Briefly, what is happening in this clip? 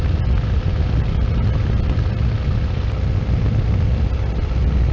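Biplane engine droning steadily in flight, heard from the open cockpit with wind buffeting the microphone.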